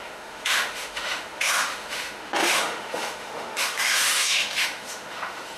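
A sheet of A4 paper being creased and torn along its fold, heard as a series of short dry rustles and rubs. The longest comes about four seconds in.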